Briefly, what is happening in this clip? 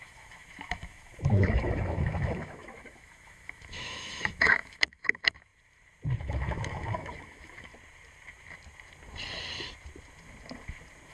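A diver's breathing regulator heard underwater: a short hiss on each breath in.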